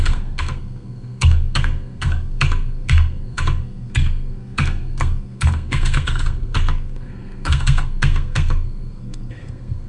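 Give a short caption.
Typing on a computer keyboard: irregular runs of keystrokes.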